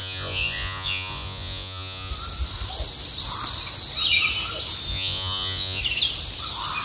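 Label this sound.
insects and birds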